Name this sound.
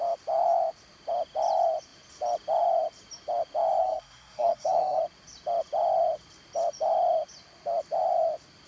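dove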